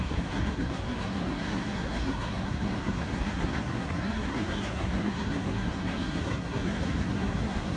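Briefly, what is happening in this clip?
BNSF coal train's hopper cars rolling past steadily, steel wheels running on the rails.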